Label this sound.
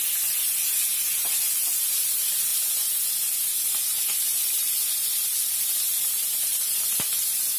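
frying food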